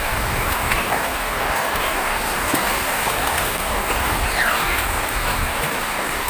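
Steady rush of a shallow, rocky river, with wind buffeting the microphone. A faint high call falls in pitch about four and a half seconds in.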